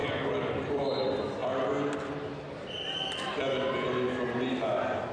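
Indistinct voices of people talking in a large gym, with two short high-pitched squeaks, one about two and a half seconds in and one near the end.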